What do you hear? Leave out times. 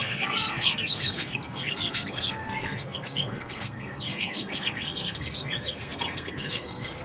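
A flock of caged budgerigars chirping and chattering without a break, many short, high calls overlapping, with a few lower gliding call notes among them.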